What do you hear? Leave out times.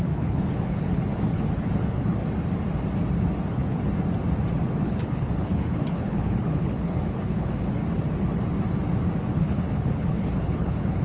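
Steady cabin drone of a Boeing 747-400 in cruise, engine and airflow noise heard from inside the economy cabin, deepest and strongest in the low range.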